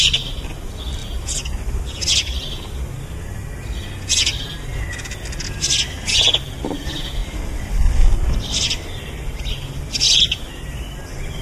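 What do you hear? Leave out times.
House sparrow chirping: short, bright chirps repeated at irregular intervals, over a low background rumble.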